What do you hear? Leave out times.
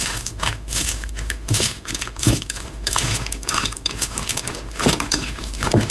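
Slime full of foam beads squeezed and kneaded by hand, giving a dense run of crackles and pops. After a short break, a slime with a dried, cracking crust is pressed with the fingers and crackles.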